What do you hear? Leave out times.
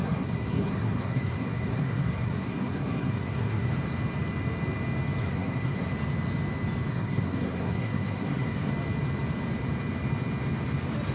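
Steady drone of an engine running at idle, with a faint constant high whine over it.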